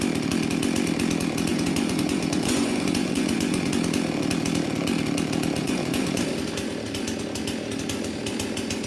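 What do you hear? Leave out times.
Husqvarna 51 two-stroke chainsaw engine mounted on a bicycle, idling.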